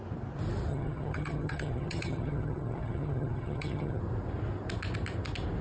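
Keys of a desktop calculator being pressed to work out a subtraction: a handful of sharp clicks about one and a half seconds in, then a quicker run of clicks near the end.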